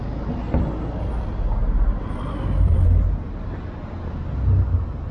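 Town street ambience with road traffic going by: a steady low rumble that swells twice as vehicles pass, and a single sharp knock about half a second in.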